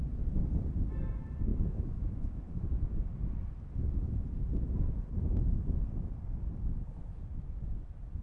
Neuer Wind im Brauquartier
Aus der Serie "Immobilien & Verbrechen". Aufenthaltsqualität im neuen Brauereiquartier.
Keywords: Gentrifizierung, St. Pauli, NoBNQ - Kein Bernhard Nocht Quartier, Brauereiquartier.